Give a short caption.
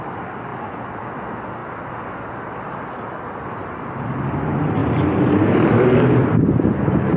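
A road vehicle passing.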